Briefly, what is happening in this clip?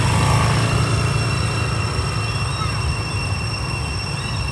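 Road traffic passing over a steady low rumble.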